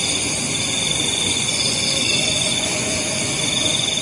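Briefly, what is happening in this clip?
Chorus of crickets and other night insects: steady high-pitched chirring.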